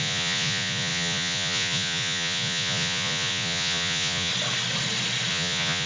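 Bathroom tap running in a steady stream, splashing over a plastic aquarium filter part held under it and into the sink.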